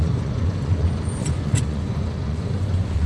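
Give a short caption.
Steady low rumble of a moving taxi heard from inside the cabin, engine and road noise together.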